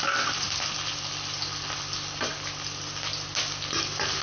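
Chopped shallots sizzling in hot groundnut oil in a metal kadai, a steady frying hiss. In the second half a few sharp clicks sound as a steel ladle starts stirring against the pan.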